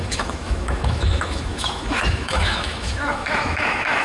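Table tennis rally: the plastic ball clicking off the rackets and the table in quick, irregular succession, faint.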